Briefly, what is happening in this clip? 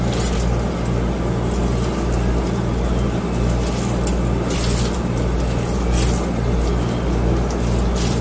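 Hands squeezing and rolling a moist brown-rice mixture into balls.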